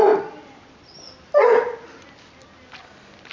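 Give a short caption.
Pug puppy barking: about eleven short, sharp barks, some in quick pairs.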